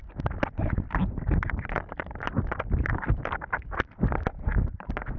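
Underwater sound from a camera held just below the sea surface: muffled water sloshing and bubbling, with many irregular clicks and knocks.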